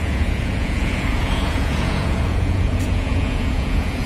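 Steady street noise, mostly a low traffic rumble, with a few short sharp clicks.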